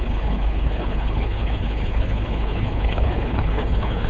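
City bus engine running with a steady low rumble, heard from inside the passenger cabin.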